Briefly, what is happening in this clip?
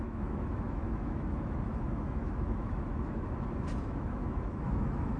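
Steady cabin noise of an Airbus A380 in cruise flight: an even, low rush of airflow and engines with a faint hum, broken only by a few faint light clicks.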